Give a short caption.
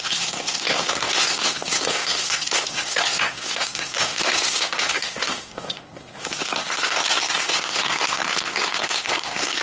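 Packet of organic sugar crinkling as it is handled and opened, a dense run of irregular crackles.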